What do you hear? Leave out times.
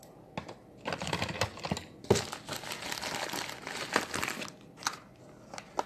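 Scissors snipping open a white mailer envelope.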